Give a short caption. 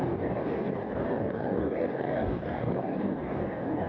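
Steady rush of wind over a helmet camera's microphone from riding a road bike at about 20 mph.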